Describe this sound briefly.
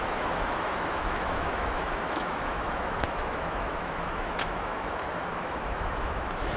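Small campfire crackling.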